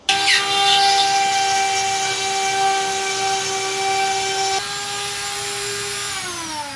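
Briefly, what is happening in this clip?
Electric power-tool motor switched on with a sudden start, running at a steady high whine.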